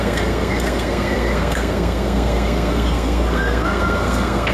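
Vinegar shaken from a plastic bottle onto a salad: faint liquid drips and a few light clicks of the bottle, more of them near the end, over a steady low hum.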